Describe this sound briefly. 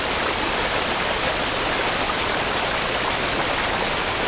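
Steady, even rushing noise that holds the same level throughout, without breaks or distinct events.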